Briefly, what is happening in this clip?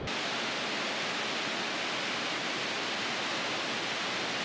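Steady rush of river water pouring over a lock dam.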